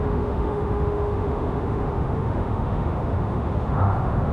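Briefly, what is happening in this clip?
A faint low rumble and hiss with a faint steady hum that sinks slightly in pitch: the 90 mm Stinger electric ducted-fan jet flying at a distance.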